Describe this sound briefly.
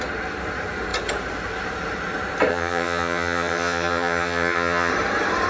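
Metal lathe in a workshop: steady machine running noise with a few light metallic clicks.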